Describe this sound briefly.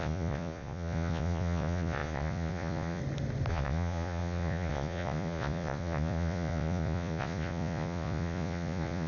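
Steady rain falling, with close drops ticking sharply over the hiss, over a low steady hum.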